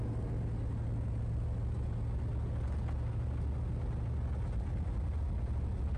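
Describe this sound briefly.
Old rat-rod truck's engine heard from inside the cab while driving, with road and wind noise.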